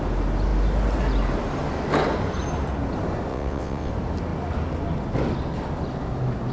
Rue Lanne, Saint-Denis, France - Intersection of R. Legion dhonneur + R. Lanne
This recording is one of a series of recording, mapping the changing soundscape around St Denis (Recorded with the on-board microphones of a Tascam DR-40).